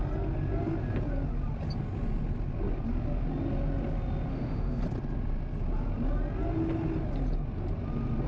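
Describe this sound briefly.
Kubota M7060 tractor's diesel engine running while it pushes snow with a pusher plow.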